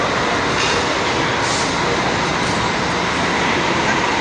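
Steady, even rumbling noise of a large, busy station concourse.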